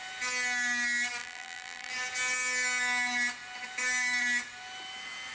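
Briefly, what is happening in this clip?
Dremel rotary tool running at a steady high whine, grinding plastic off the upper tooth of a holster insert block's slide lock.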